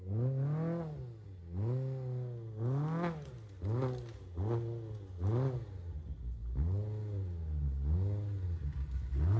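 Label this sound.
UTV engine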